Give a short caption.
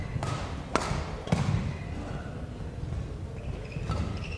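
Badminton rally.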